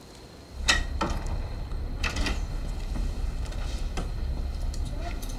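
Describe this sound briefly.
Scattered soft rustles and light knocks of a person shifting on a sofa and bedding.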